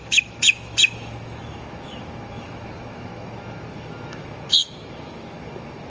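Grackle giving a quick run of five short, sharp, harsh calls in about a second and a half, then one more about four and a half seconds in, over a steady low background hum.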